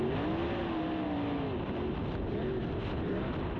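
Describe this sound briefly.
360 sprint car V8 heard from the cockpit at racing speed on dirt.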